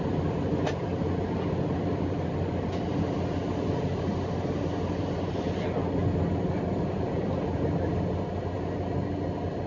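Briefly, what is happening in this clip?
Diesel engine of an HGMU-30 diesel-electric locomotive running steadily, heard from its cab as the train rolls along the track.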